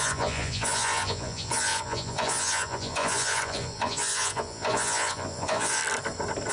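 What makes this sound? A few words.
mechanical clicks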